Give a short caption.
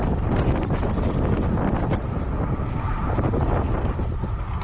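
Steady wind noise on a bike-mounted camera microphone from a road bike moving at about 20 mph, heavy and low-pitched throughout.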